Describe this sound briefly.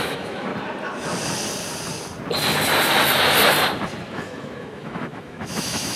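A person inflating a large rubber balloon by mouth.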